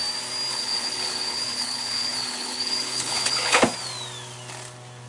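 A power saw cutting through a tree branch: a steady high motor whine over the cutting noise, with crackling and a sharp snap a little before four seconds in as the branch gives way. The whine then falls in pitch as the motor spins down.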